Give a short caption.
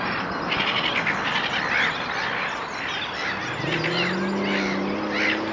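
Lakeside chorus of birds calling, many short harsh calls repeated almost without pause.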